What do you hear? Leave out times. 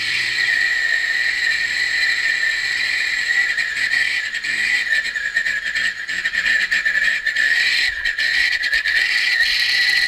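A steady, high-pitched drone of insects that holds unbroken throughout, with the truck's engine humming low and faint underneath.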